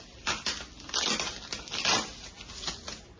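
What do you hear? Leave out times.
Clear plastic packaging bag crinkled and rustled in the hands.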